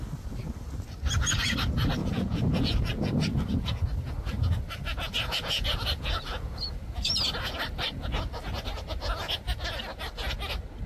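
A flock of black-headed gulls calling, many overlapping squawks and cries that start about one and a half seconds in.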